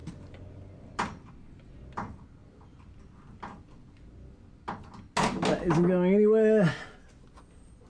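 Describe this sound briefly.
Scattered light clicks and knocks of hands fitting and adjusting a tachometer's mounting clamp on a roll cage tube.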